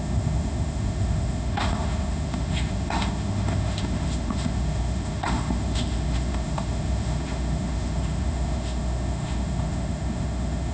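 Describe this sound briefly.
Tennis ball struck by racket strings during a rally.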